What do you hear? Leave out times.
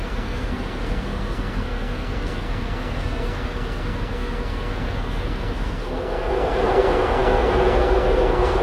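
Steady hum and rumble of a ferry's onboard machinery heard on deck.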